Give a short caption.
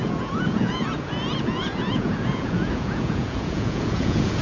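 Gulls calling over steady wind and surf noise: a chorus of thin, wavering calls throughout.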